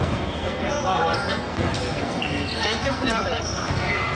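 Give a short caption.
Basketball game sounds in a large gym: the ball bouncing on the hardwood court, with short high sneaker squeaks a few times and players' voices calling out, all echoing in the hall.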